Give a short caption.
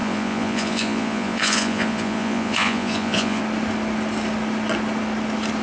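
A few small, sharp clicks and taps as the Redmi Note 9's motherboard is handled and pressed into the phone's frame.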